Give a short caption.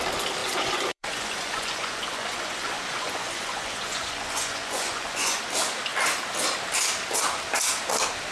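Water trickling steadily, with many small drips and splashes.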